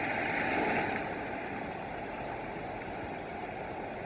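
Steady rush of flowing, falling water, a constant hiss that is louder for about the first second.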